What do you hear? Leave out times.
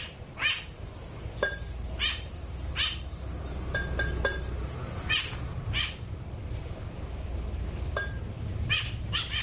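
Small birds chirping.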